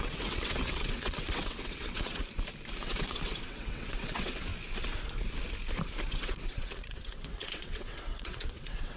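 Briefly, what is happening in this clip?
Giant mountain bike ridden along a rooty dirt singletrack trail: a steady low rumble of tyres and wind on the camera's microphone, with constant clattering and rattling as the bike jolts over bumps. A higher hiss rises and falls in two stretches.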